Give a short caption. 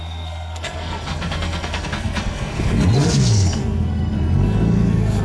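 Nissan Skyline R32 engine being started.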